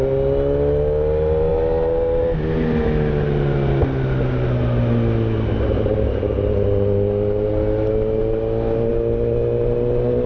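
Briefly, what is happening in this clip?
Motorcycle engine heard from the rider's own bike in traffic.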